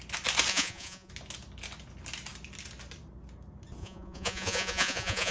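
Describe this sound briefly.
Foil-and-plastic instant-noodle seasoning packets crinkling and rustling as they are torn open and shaken out over a cup of ramen.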